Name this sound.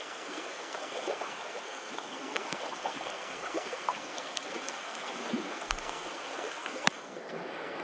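stream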